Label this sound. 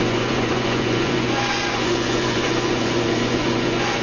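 bandsaw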